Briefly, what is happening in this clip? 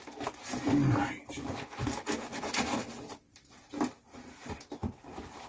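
Shipping envelope being slit open with a knife and its contents pulled out: irregular scraping, tearing and crinkling of paper and plastic, with sharp knocks on the toolbox top.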